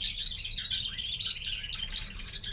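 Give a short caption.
European greenfinch singing in a cage: an unbroken run of quick twittering chirps and trills.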